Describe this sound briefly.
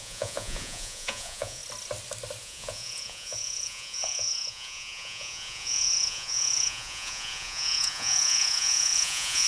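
Vegetables sizzling in a wok while a spatula stirs them, knocking and scraping against the pan.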